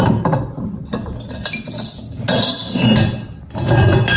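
Metal hardware clinking and knocking as a bolt, washer and nylock nut are fitted by hand to a metal log-clamp fixture and the fixture is handled on a wooden bench: a run of sharp clinks, loudest about two and a half seconds in and again near the end.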